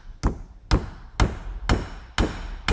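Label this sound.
hammer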